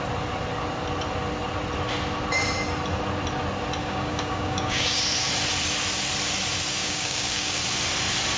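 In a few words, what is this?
lathe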